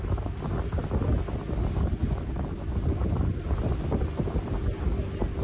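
Wind buffeting the microphone over the rushing, churning wake of a fast-moving motorboat, with the boat's engine running underneath.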